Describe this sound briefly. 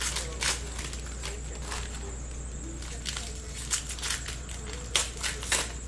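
Trading-card hobby packs being handled and torn open.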